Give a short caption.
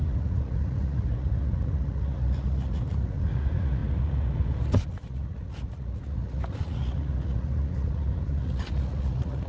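Truck engine idling with a steady low rumble, left running to recharge the batteries because the inverter is low.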